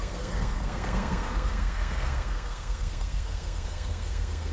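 Raw chicken pieces sizzling in hot oil as they are dropped into a pressure cooker on a gas burner, over a steady low rumble.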